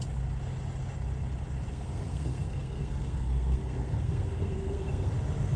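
Steady low engine and road rumble heard from inside a vehicle's cabin as it rolls slowly in heavy traffic.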